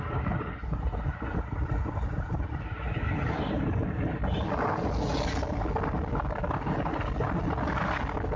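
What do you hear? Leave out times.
Loud, steady road and wind noise from inside a moving car, with the rush of air past the side window over the hum of engine and tyres.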